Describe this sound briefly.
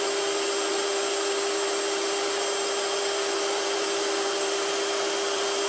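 Band saw and its dust extraction switching on and running steadily, a constant rushing noise with a steady hum, while the blade cuts a wooden knife-handle blank.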